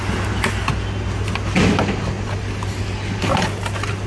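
Plastic interior trim being pried off a car's footwell: a few sharp clicks as the kick panel's clips let go and the panel is handled, over a steady low hum.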